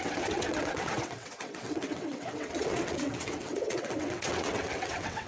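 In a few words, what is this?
pigeon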